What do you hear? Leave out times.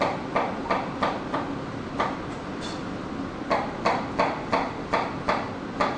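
Knife chopping peeled bananas into small pieces.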